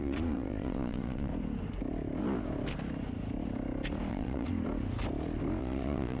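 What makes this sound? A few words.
dirt bike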